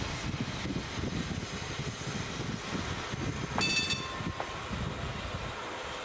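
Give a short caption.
Snaefell Mountain Railway electric tramcars running along the track, a steady rumble with wheels clicking over the rail joints.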